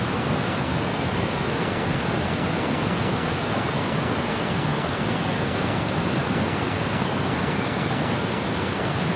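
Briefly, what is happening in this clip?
Fast-flowing water rushing steadily and loudly, an unbroken even hiss with no distinct events.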